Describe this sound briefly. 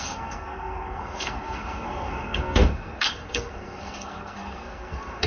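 Wooden cabinet doors and drawers being opened and shut: a string of sharp knocks and clacks.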